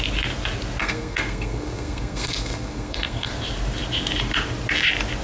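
Scattered light clicks and short soft rustles of small plastic parts being handled: the lens guards of an Insta360 X4 camera being taken off and put away.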